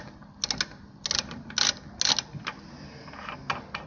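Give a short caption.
Ratchet and socket clicking irregularly as the lock-shield cartridge is unscrewed from a brass radiator valve body.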